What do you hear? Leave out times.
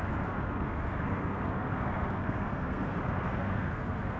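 Wind rumbling steadily on the microphone, heaviest in the low end.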